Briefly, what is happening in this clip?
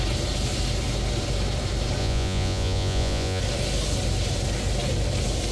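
Gas wok burner running with a steady low rush under the wok, with food sizzling as it is stir-fried with a ladle.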